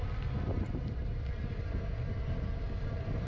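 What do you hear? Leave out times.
Wind buffeting a handlebar-height action camera's microphone as a bicycle rolls along a paved path, a steady rumble, with a faint hum underneath that slowly drifts in pitch as the riding speed changes.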